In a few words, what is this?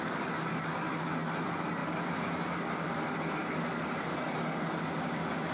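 ship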